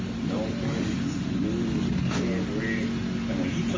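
Muffled, indistinct speech over a steady low hum, with a single sharp click a little over two seconds in.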